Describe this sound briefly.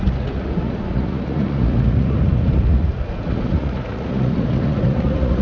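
Steady wind buffeting the microphone over the rumble of a golf cart rolling along pavement.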